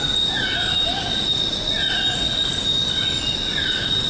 Tenorio Volcano National Park - Heliconias Lodge - Canopy ambience
a short recording on my Olympus LS-10S